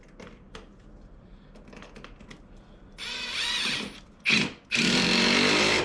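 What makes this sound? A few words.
drill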